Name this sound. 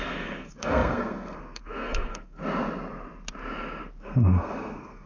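breathing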